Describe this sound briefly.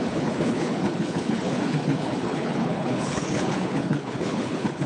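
CSX freight train of autorack cars rolling past close by: steady rumble and clatter of steel wheels over the rail.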